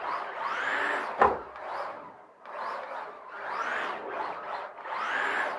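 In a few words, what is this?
RC car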